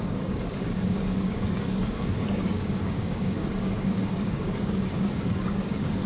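Small electric boat motor humming steadily while the boat is under way, with water rushing along the hull and wind on the microphone.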